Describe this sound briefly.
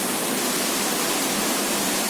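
Steady rush of a tall waterfall pouring into a rocky pool.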